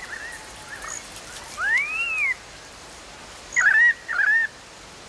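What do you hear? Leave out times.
Bird calls.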